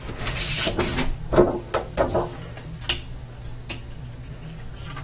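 A magnetic paper-feel screen protector being handled and laid onto an iPad Pro: a brief faint rustle, then soft handling sounds and a few light, separate clicks as it is fitted.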